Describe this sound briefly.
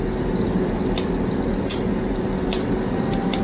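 Small high-voltage arcs snapping at the output of a transformer driven by an audio amplifier with a square wave.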